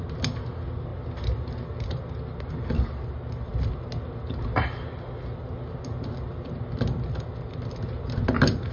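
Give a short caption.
Screwdriver tightening the screw in a chrome bathtub faucet handle: irregular small metallic clicks and scrapes of the bit in the screw head.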